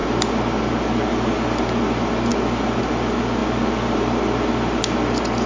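A steady background hum, with a few faint metallic clicks from a pick and tension wrench working the pins of a pin-tumbler padlock, and a sharper click near the end.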